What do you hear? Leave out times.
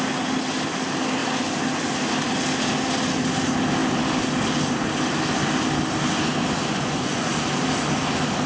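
Claas Lexion 670 combine harvester running under load while cutting barley.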